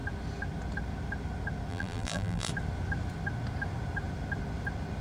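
Turn-signal indicator ticking steadily at about three ticks a second, with two louder sharp clicks of the indicator stalk a little past two seconds in.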